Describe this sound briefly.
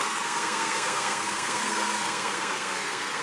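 Lionel O-gauge model train, a 736 steam locomotive pulling a heavy string of cars, running along the track with a steady noise of wheels on rail.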